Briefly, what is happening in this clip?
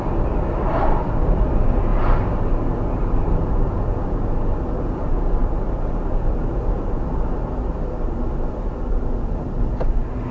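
Car engines running over a steady low rumble.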